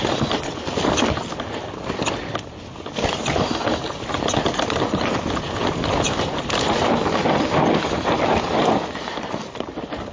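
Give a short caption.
Chainless Rocky Mountain Altitude PowerPlay e-mountain bike coasting down a dusty, loose dirt singletrack: tyres crunching over the dirt, with frequent rattles and knocks from the bike over bumps and roots.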